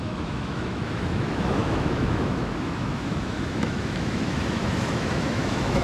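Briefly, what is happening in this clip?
Sea surf breaking on the beach, heard as a steady wash of noise mixed with wind on the microphone.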